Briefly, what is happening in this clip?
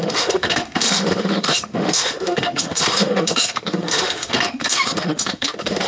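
Miniature hand pump's mechanism clicking and rattling rapidly and irregularly as it is worked to push water out of its spout.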